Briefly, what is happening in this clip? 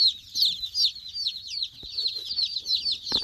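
A flock of newly arrived baby chicks peeping nonstop, a dense chorus of short, high, falling peeps.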